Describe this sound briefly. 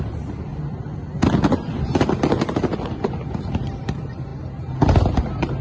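Fireworks display: volleys of many sharp bangs and crackles in quick succession.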